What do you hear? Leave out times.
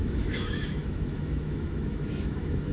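Boeing 787-9 on its landing rollout, heard inside the cabin: a steady, heavy low rumble from the wheels on the runway and the airframe decelerating with the spoilers deployed.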